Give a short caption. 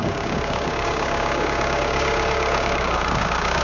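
Ford 5610 tractor's four-cylinder diesel engine running steadily as the tractor is driven slowly.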